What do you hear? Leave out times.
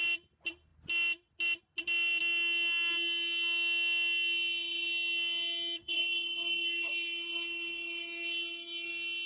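Car horn of a Toyota SUV sounded by a dog pressing on the steering wheel with its front paws: about six short toots.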